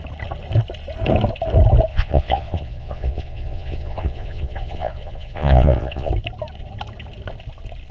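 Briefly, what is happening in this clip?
Muffled water sounds heard by an underwater camera as a snorkeler swims with fins: a steady low swirl and bubbling, with several louder, deep rushes of water.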